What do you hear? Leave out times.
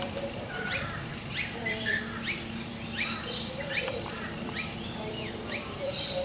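Birds chirping in short, scattered calls over a steady high insect drone.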